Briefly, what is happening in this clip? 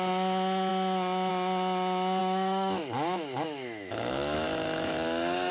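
Stihl MS 500i fuel-injected two-stroke chainsaw cutting thin rounds off a cherry log. It is held at full throttle through about five cuts, with the engine dropping back and revving up again between each one.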